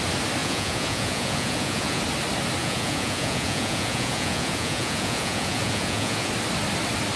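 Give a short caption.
Small waterfall pouring over rock ledges into white water: a steady, even rush of falling water.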